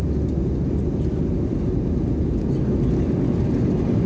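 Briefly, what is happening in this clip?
Jet airliner's engines running at low taxi power, heard inside the passenger cabin as a steady low rumble.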